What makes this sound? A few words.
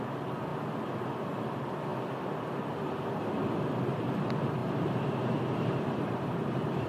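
car interior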